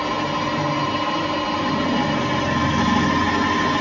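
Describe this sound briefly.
Manual lathe running steadily while a 10.2 mm drill bores into the bar held in its chuck. This is the tapping-size hole for an M12 thread.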